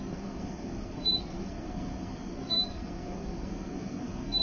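MasterChef 6L air fryer's control panel beeping as the function button is pressed to step through the cooking menus. Four short, high beeps, each starting with a click, come about a second and a half apart.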